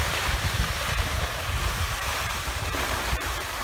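Wind buffeting the microphone in gusty low rumbles, over a steady hiss of skis sliding across groomed snow.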